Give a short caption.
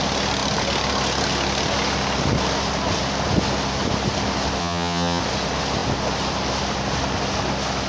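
Passenger boat's engine running steadily at cruising speed, with the rush of its churning wake and wind buffeting the microphone.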